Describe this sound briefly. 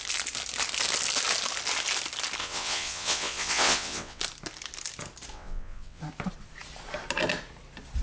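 Packaging of a light switch plate crinkling and tearing as it is unwrapped by hand.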